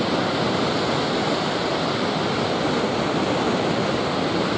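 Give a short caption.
Steady rush of a mountain waterfall, white water cascading over rock ledges close by.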